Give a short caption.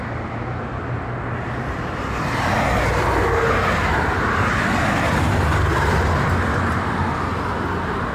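Highway traffic passing close by: tyre and engine noise over a steady road hiss, with about five vehicles going past one after another, each swelling and fading away.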